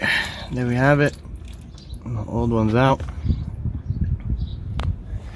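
A man's voice in three short vocal sounds over the first half, not caught as words, with a single sharp click about four and a half seconds in.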